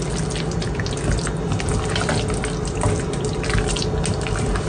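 A spoon mixing mashed potato in a bowl: scattered light clicks of the spoon against the bowl and soft wet sounds, over a steady low hum.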